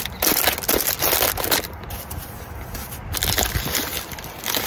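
Rummaging through gear in a storage bin: irregular rustling and crinkling of a plastic pet-food bag and other packaging, with scrapes and small knocks as items are moved.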